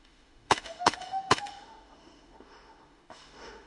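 Airsoft gas blowback pistol firing: one sharp shot, then three quick shots about half a second in.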